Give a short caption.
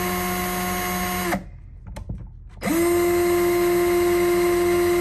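Hercules 12 V compact drill/driver running free with no load, on its drill setting.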